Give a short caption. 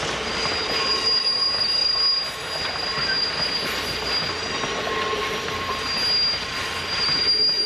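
Passenger train hauled by a Baldwin 2-8-2 steam locomotive rolling past, its wheels squealing on the rails in long, wavering high tones that fade and return, over a steady rumble of the train.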